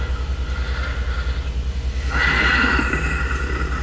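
A quiet pause filled by a low, steady hum, with a brief soft rush of noise a little past halfway through.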